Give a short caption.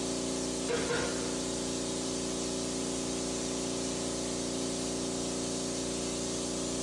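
Corded electric insecticide sprayer running steadily: a motor hum with a constant hiss of spray.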